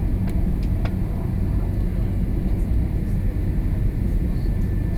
Taoyuan, Taiwan - Taiwan High Speed Rail
桃園縣, 中華民國, February 2013